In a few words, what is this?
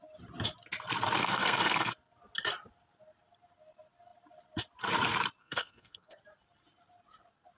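sewing machine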